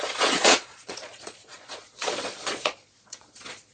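Packaging being torn open by hand: two rasping rips about two seconds apart, with lighter rustling in between.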